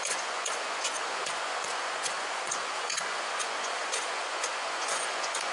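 A series of light, sharp clicks or taps, roughly two to three a second and somewhat irregular, over a faint steady hiss.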